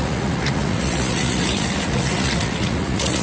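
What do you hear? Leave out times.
Industrial sewing machine running steadily with a low motor hum as fabric is stitched, with a few light clicks.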